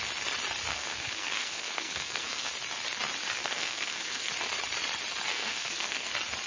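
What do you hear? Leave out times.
Steady rain falling on trees and wet rock: an even hiss flecked with the fine patter of drops.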